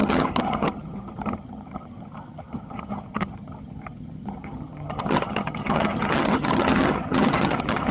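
Handling noise on a camera mounted on an animal control pole, pressed against a caught black Labrador that is pulling against the pole: repeated knocks and rubbing, loudest for a few seconds past the middle.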